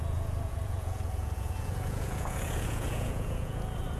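Motor scooter being ridden along a rough road: the engine runs steadily under a continuous low rumble.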